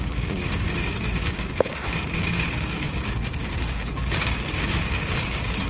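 Wire shopping cart rolling over a hard store floor, its wheels and basket rattling with a steady noise. There is a single sharp click about two seconds in, and the rattle grows louder about four seconds in.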